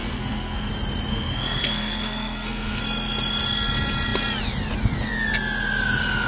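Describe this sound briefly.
The four electric ducted fans of a radio-controlled VC-10 model jet whine at a steady high pitch, several close tones together.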